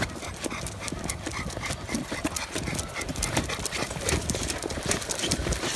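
Footsteps of people and dogs walking on asphalt: a fast, irregular patter of steps and scuffs.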